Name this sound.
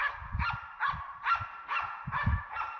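dog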